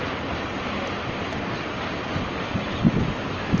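Steady noise of a distant freight train rolling past, its double-stack cars following the diesel locomotives, with a few gusts of wind thumping on the microphone near the end.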